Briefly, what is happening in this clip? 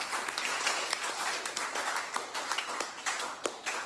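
Congregation clapping: dense, steady applause that stops just before the preacher resumes.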